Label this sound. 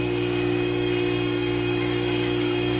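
engine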